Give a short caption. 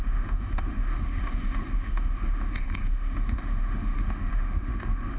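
Steady wind rumble on a bicycle-mounted camera's microphone while riding along a busy road, mixed with tyre and traffic noise.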